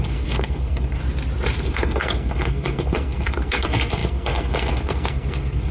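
Chili seasoning packets crinkling as they are shaken and squeezed empty into a pot, in a run of irregular crackles.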